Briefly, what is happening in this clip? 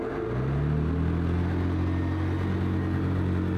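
A few clicks.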